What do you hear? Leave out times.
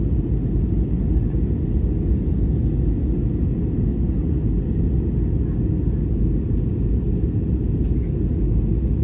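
Steady low rumble of a jet airliner in flight, heard inside the passenger cabin: engine and airflow noise.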